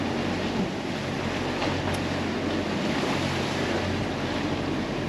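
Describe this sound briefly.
Rough sea water rushing and churning past the stern of a sailing catamaran, with wind on the microphone and a steady low hum underneath.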